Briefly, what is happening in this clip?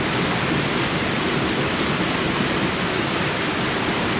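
Steady, unbroken high-pitched insect chorus over an even background hiss.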